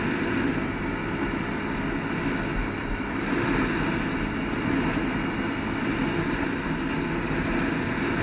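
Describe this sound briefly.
Quad ATV engine running as it rides along over sand, a steady, loud drone that holds an even level with small ups and downs.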